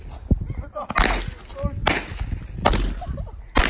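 Small fireworks going off in a series of sharp cracks, four of them at uneven gaps of about a second, with faint shouting in between.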